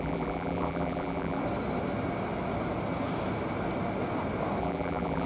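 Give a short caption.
Steady city traffic noise from buses and trams moving, with no single sound standing out.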